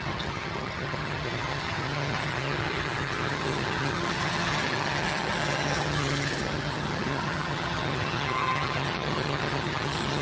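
City street traffic noise with a vehicle engine running steadily nearby, and a brief horn toot about three-quarters of the way through.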